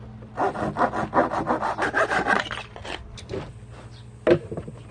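Quick back-and-forth scraping strokes of wood on thin plywood, about six a second for about two seconds, followed by a few light knocks of small plywood pieces being handled.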